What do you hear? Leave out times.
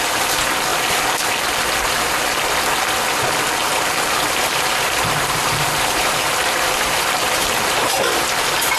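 Fried cabbage with fat back and cured ham sizzling steadily in a pot on the stove.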